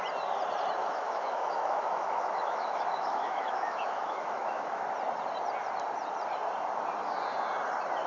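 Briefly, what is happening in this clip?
Open-country ambience: a steady, even hiss with distant small birds chirping throughout.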